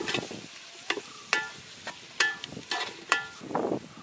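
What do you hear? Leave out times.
Long steel ladle stirring green chillies and sliced onions in a large aluminium pot, clinking and scraping against the metal in irregular short strikes with a brief ring.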